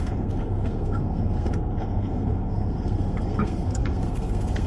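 Steady low hum of a car idling, heard inside its closed cabin, with a few faint clicks from eating and drinking.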